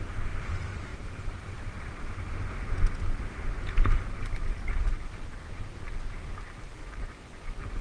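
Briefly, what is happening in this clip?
Mountain bike rolling down a rocky dirt singletrack, heard from on the bike: tyre and trail noise over a low rumble.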